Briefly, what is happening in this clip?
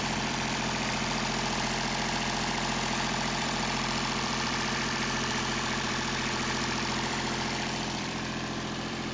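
Iseki 2160 compact tractor's diesel engine idling steadily.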